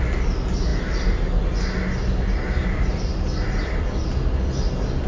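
Onions and spiced chicken-marinade paste sizzling in oil and butter in a frying pan, with a wooden spatula stirring and clicking against the pan toward the end. Repeated calls sound in the background.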